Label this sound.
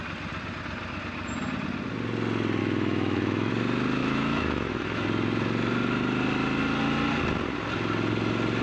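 motorcycle engine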